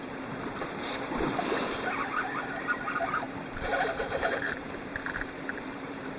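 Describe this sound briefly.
Penn Slammer 360 spinning reel whirring in several short bursts while fighting a hooked coalfish on a heavily bent rod, over a steady low hum.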